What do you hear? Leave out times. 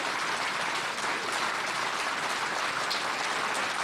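Audience applauding: steady, dense clapping with no letup.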